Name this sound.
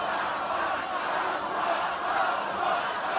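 crowd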